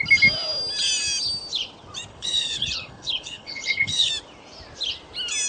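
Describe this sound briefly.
Songbirds chirping and singing without a break, a dense run of short, quick notes.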